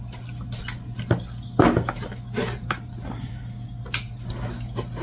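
Wet squishing and the clicks and taps of a metal fork against a plastic tub as raw chicken pieces are turned in a thick yogurt marinade, with one louder knock about one and a half seconds in.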